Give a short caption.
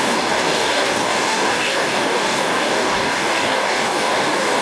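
Freight train wagons rolling past close by: a steady, loud rumble of steel wheels on the rails.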